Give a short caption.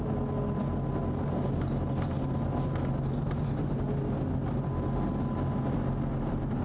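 ZIU-9B trolleybus running, heard from inside the cabin: a steady low electric hum and rumble.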